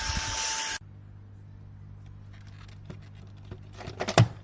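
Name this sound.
vacuum cleaner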